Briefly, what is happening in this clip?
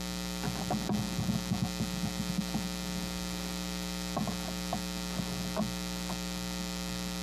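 Steady low electrical mains hum from the sound system.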